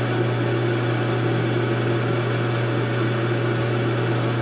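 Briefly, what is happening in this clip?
Metal lathe running with a steady hum, turning a nut blank in its chuck while the cutting tool shapes its outside.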